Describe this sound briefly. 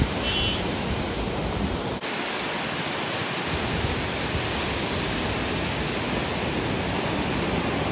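Storm surf and wind: a steady rush of breaking waves with wind rumbling on the microphone, shifting abruptly in level a few times.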